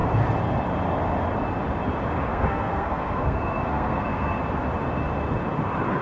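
Steady low rumble of diesel locomotives running in a freight yard, with a faint steady high whine over it.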